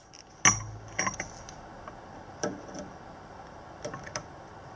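Multimeter test probe tips clicking and tapping on solder pads during a diode check of a bridge rectifier: about five light clicks, the loudest about a second in with a short low thump.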